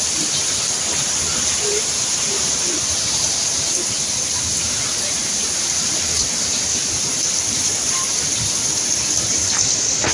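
Heavy rain shower falling steadily, an even, unbroken hiss of rain. A single sharp click comes near the end.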